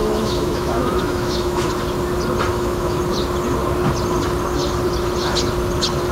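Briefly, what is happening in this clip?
Small birds chirping at irregular intervals, short sharp high-pitched calls, over a faint steady hum and open-air background noise.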